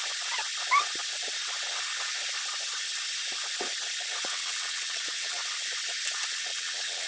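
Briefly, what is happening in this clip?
Steady hiss with a few faint clinks of serving utensils against dishes.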